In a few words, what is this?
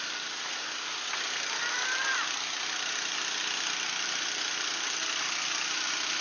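dredge engine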